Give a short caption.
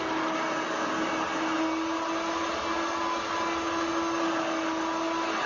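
Hoover Turbomaster upright vacuum cleaner running steadily with a whining motor tone.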